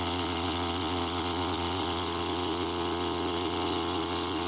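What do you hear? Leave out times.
Engine of a portable fire pump running hard while driving water through the attack hoses.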